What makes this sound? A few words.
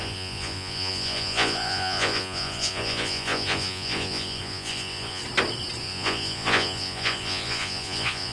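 rooster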